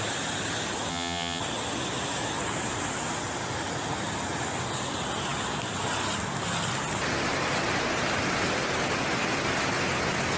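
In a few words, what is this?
floodwater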